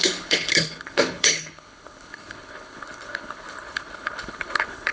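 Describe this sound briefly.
Cut fruit being stirred in a stainless steel pot, a spoon scraping and knocking against the metal in several bursts.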